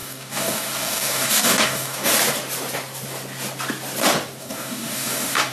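Nylon bags rustling as they are pulled open and out of one another, with a few sharp knocks; the loudest comes about three and a half seconds in. A steady low hum runs underneath.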